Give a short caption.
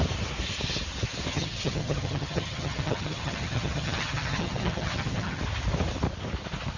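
Steam-hauled passenger train running, heard from an open carriage window: wind buffeting the microphone over the steady rumble of the train on the track.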